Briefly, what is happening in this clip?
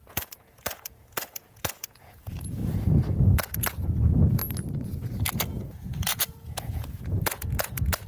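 Suppressed 9mm pistol firing full metal jacket rounds into a body-armor vest.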